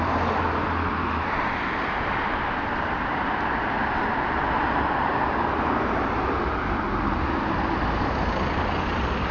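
Cars driving past on a road: steady engine and tyre noise. A low engine hum fades out about one and a half seconds in.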